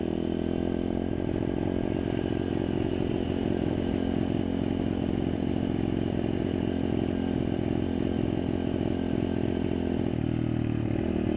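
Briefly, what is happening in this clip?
Pit bike engine running under way, revving up and down as it is ridden, the pitch climbing and dropping several times with the gear changes.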